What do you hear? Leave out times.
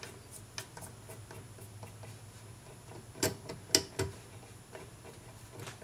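A few faint clicks and light taps from hands working on the record changer's rubber idler wheel while conditioner is dabbed onto it with a cotton swab.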